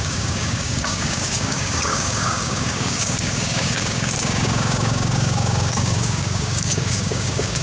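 A motor engine running steadily with a low hum that grows louder about four and a half seconds in, with scattered small clicks on top.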